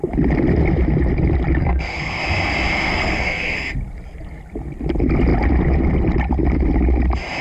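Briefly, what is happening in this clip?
Scuba breathing through a regulator underwater: a hissing inhale.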